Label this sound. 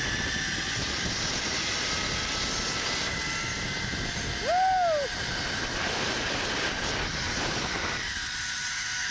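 zip line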